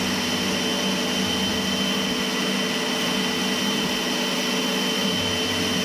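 Pressure washer running steadily and loud, its jet hissing onto an alloy wheel and tyre to rinse off wheel cleaner, with the pump's steady drone under the spray.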